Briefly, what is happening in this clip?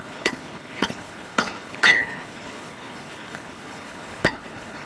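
Chicken being chopped into small pieces with a knife.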